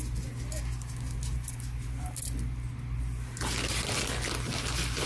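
Strands of gemstone and glass beads clicking and rustling against one another as a strand is laid down on the pile, with scattered light clicks and then a denser clatter in the last two seconds. A low steady hum runs underneath.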